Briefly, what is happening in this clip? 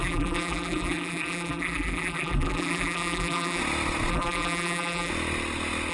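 Dirt bike engine running under load on an uphill trail climb, its pitch rising and falling with the throttle.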